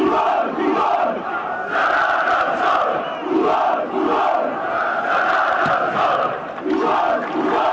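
Large crowd of Croatian football supporters chanting together in unison. The chant starts abruptly just after the opening and rises and falls in loud rhythmic waves.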